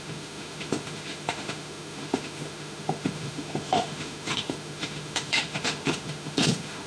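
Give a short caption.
Bullmastiff puppy chewing on a hanger: faint, irregular clicks and crunches of teeth on the hanger.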